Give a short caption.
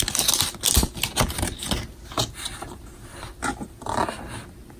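A folded paper instruction leaflet being opened out.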